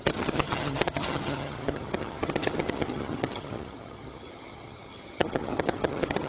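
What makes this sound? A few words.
fireworks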